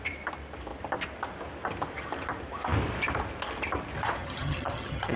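Table tennis rally: the ball clicking off the rackets and the table in quick succession, several sharp ticks a second, with a louder hit near the end.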